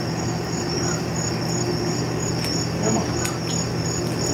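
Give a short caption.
Crickets chirping in a steady, high, pulsing trill over a steady low hum, with a few faint clicks.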